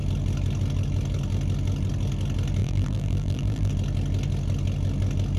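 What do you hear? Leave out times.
Muscle car engine idling steadily in a large room, an even low-pitched running with no revving.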